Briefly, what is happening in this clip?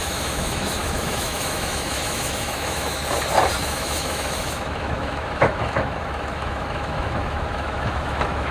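Small diesel shunting locomotive's engine running steadily at low revs, with scattered metallic clanks and knocks.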